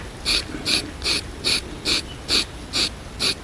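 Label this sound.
spray can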